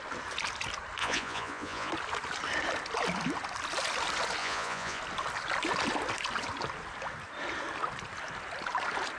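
Shallow river water sloshing and splashing as branches are pulled out of a debris jam by hand, with many short splashes and knocks of wet sticks throughout.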